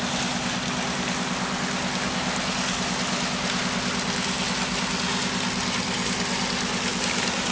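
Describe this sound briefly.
Steady rush of wind and water on the microphone over the low, steady hum of the fishing boat's engine under way.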